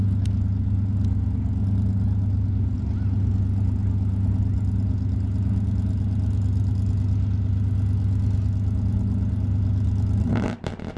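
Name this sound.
truck engine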